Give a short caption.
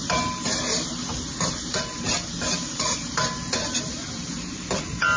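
A metal spoon stirs and scrapes diced vegetables frying in oil in a pan on a gas burner, clinking against the pan again and again over the sizzle.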